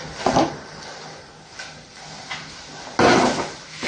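Fox terrier shaking its head, with its ears freshly glued, about three seconds in: a sudden noisy burst that fades over about half a second. A faint short knock comes shortly after the start.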